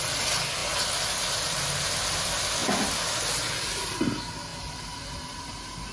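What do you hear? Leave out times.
Onion-and-spice masala sizzling in hot oil in a pan while it is stirred.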